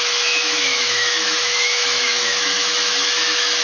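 DeWalt 5-inch random orbit sander running with 120-grit paper against a wooden cabinet, a vacuum hose attached to it for dust extraction. The noise is steady, with a high whine that wavers slightly as the sander is pressed and moved.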